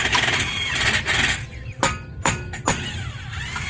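A hammer strikes the steel leg of a solar-panel mounting stand three times, about half a second apart, roughly two seconds in. A rough scraping noise comes before the strikes and again near the end.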